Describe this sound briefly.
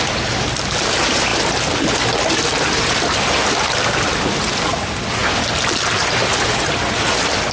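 Moving water trickling and splashing steadily, swelling a little louder now and then.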